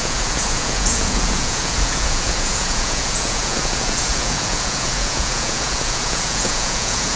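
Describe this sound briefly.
Steady woodland ambience: an even, continuous hiss that is strongest high up, with no distinct events beyond a few faint low bumps.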